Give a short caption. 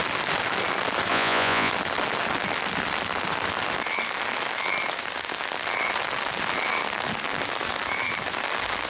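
Steady rain hissing down on flooded rice paddies.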